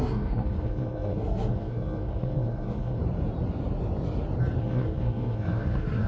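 Steady low rumble of city ambience, like distant traffic. A faint, thin, steady high tone joins about two-thirds of the way through.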